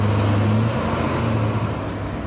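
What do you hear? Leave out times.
An off-road vehicle's engine running at low revs, its note stepping up and down, over a rushing noise.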